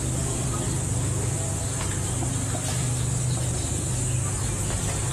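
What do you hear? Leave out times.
Steady low hum under a steady high hiss.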